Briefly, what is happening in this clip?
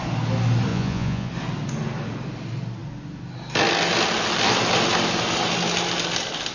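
Electric sewing machine stitching a gold lace border onto net fabric. It runs in bursts.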